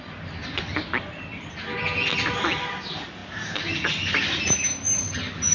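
Birds chirping and calling in the tree canopy in short bursts, with a few sharp clicks about half a second in.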